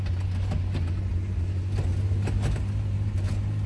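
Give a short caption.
A vehicle's engine running hard, heard from inside the cabin while lapping a dirt track.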